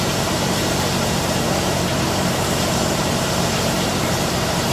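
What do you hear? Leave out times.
Steady low hum with a faint hiss, unchanging throughout: room background noise with no distinct event.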